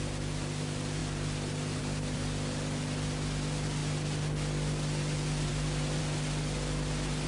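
Steady hiss with a low mains hum and no programme sound: the noise of VHS playback and capture after the recording ends.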